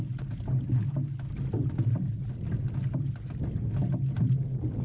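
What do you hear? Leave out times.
Outrigger canoe (waka ama) under paddle.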